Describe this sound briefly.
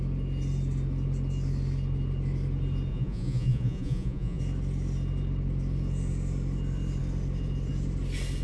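Diesel semi-truck engine running steadily as the truck drives slowly.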